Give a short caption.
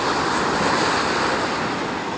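Ocean surf washing onto the beach.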